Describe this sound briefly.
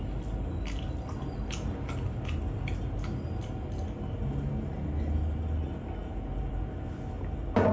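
Close-up wet eating sounds: chewing, with small sharp smacks and clicks of the mouth scattered throughout.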